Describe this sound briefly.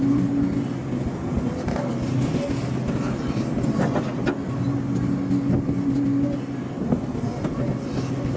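Hydraulic excavator's diesel engine running steadily under working load, its note swelling and easing slightly as the hydraulics work, with a few short knocks.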